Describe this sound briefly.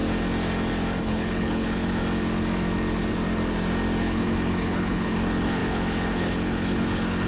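A vehicle engine running continuously under way.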